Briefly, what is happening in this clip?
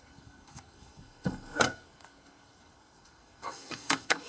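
Light clicks and knocks of a dial angle gauge and a metal square being handled and set against a drill press table.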